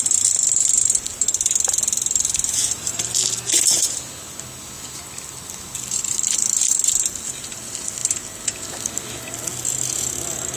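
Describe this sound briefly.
BMX bike on asphalt.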